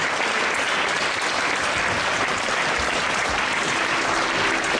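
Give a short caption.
An audience applauding: many people clapping steadily and evenly.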